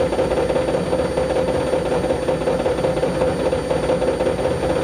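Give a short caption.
Whirlpool front-loading washing machine running empty on a diagnostic test cycle.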